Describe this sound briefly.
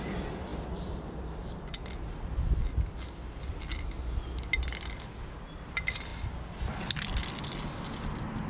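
Aerosol spray-paint can spraying in many short hisses in quick succession, over a steady low rumble.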